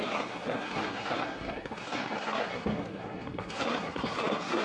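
A few scattered, sharp handgun reports from shooting on other stages of a practical pistol match, heard over the murmur of people talking.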